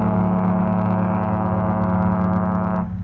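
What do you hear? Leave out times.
The Norwegian Escape's ship's horn (typhon) sounds two long, deep blasts as the ship departs port.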